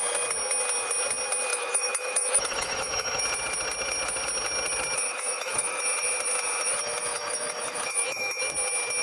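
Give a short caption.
A bell built into a knockoff remote-control Lightning McQueen toy car ringing without a break, a rapid, steady, annoying ringing.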